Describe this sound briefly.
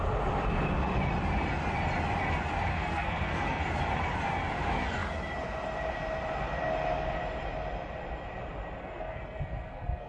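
Passenger train passing close by: coaches rumbling and clattering over the rails.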